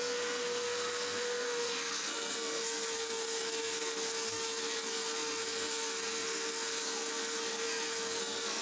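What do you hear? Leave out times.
Canister vacuum cleaner running steadily.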